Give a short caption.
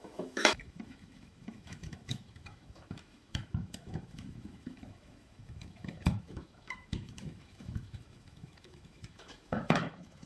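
Sharp clicks, taps and knocks of metal and plastic speaker parts being handled as an old speaker is taken apart by hand, with a small blade scraping and prying around the speaker's magnet.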